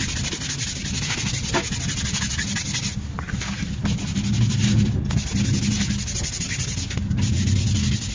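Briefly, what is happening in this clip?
Abrasive sanding on parts of a mountain bike under restoration: continuous rubbing in long stretches with short breaks.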